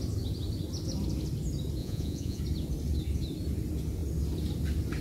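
Small birds chirping in short, quick high notes, most of them in the first half, over a steady low outdoor rumble.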